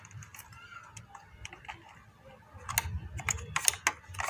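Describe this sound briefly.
Plastic clicks and taps from hands fitting the battery pack into the underside of a toy remote-control truck and closing the battery cover.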